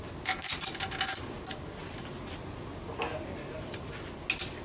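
Light metal clicks and taps of QLS locating bolts being handled and set into the holes of a metal flange riser on a base plate. A run of clicks comes in the first second and a half, a softer one a little past three seconds, and a sharp pair near the end.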